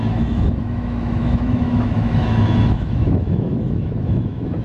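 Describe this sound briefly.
Hyundai crawler excavator's diesel engine running hard under load, its hum steady in pitch and swelling in stretches as the boom and bucket pull the machine through deep mud.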